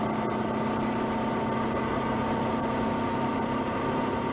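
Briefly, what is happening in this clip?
Honda CB500X's parallel-twin engine running steadily at cruising speed.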